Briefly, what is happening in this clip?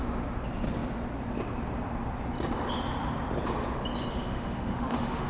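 A tennis serve sequence on a hard indoor court.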